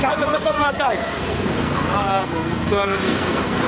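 Men talking face to face, over a steady low rumble.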